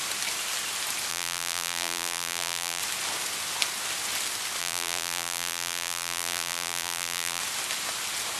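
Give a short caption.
Steady rain falling, an even hiss with a few brief ticks scattered through it.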